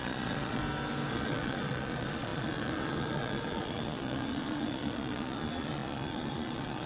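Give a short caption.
Tacchella 1623U universal cylindrical grinder running: a steady mechanical hum with several constant tones over an even whirr. A short louder noise opens it.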